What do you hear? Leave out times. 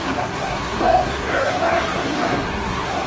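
Small surf washing onto a sand beach, with wind on the microphone, under several men's voices calling out in short repeated shouts while they work the boat.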